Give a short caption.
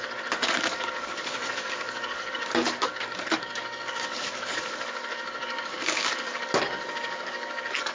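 An electric ice cream maker's motor runs with a steady whine.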